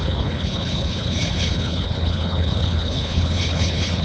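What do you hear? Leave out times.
Low rumble of the Sperry rail test car's engine coming closer from a distance, slowly growing louder.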